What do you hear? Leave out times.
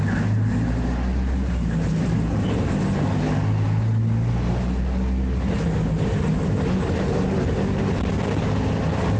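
Diesel engine of a Mercedes-Benz bus with an Ayco Zafiro body, running steadily. Its low note rises and falls slightly a few times.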